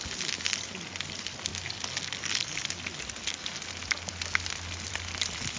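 Wood campfire crackling: irregular sharp pops and ticks over a soft hiss.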